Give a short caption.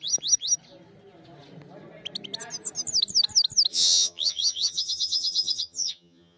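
Goldfinch singing: two bursts of rapid, high twittering notes, each with a short harsh buzzy note, separated by a brief pause.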